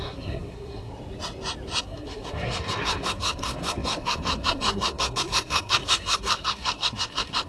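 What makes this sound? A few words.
bird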